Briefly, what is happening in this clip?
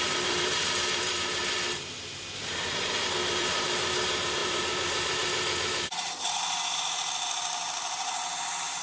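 An angle grinder with a thin disc grinds into a steel knife blade, its whine dipping and rising with the load.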